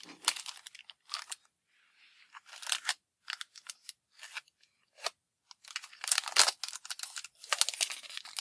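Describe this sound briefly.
Clear plastic wrapper crinkling and tearing as it is peeled off a cardboard box of matches.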